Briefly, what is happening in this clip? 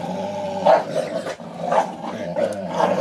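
Dogs growling in play while tugging on a rubber toy.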